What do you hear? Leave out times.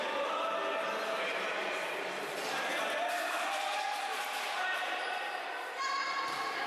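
Futsal ball being kicked and bouncing on a hard sports-hall floor, a few sharp thuds in a large hall, with voices calling out over the play.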